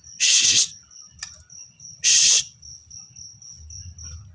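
White-rumped shama giving two short, harsh rasping calls about two seconds apart, over a steady high insect trill.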